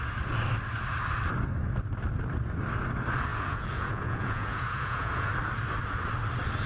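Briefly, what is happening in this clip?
Loud, steady rush of wind and small-plane engine noise buffeting a helmet or cabin camera's microphone.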